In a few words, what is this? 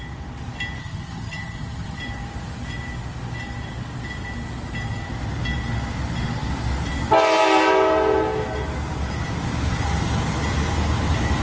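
train horn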